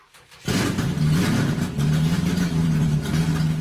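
A car engine: a few clicks, then the engine catches about two-thirds of a second in and runs loudly on a steady low note, cutting off abruptly at the end.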